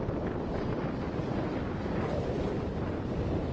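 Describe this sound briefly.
Steady wind buffeting the microphone aboard a boat at sea, over the wash of water and the boat's running noise.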